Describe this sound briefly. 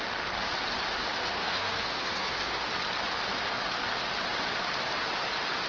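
Heavy thunderstorm downpour: rain pouring steadily onto a flooded street and pavement, an even, unbroken hiss.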